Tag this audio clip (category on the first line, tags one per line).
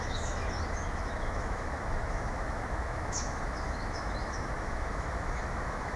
Soundscapes > Nature
raspberry-pi
alice-holt-forest
nature
phenological-recording
natural-soundscape
meadow
field-recording
soundscape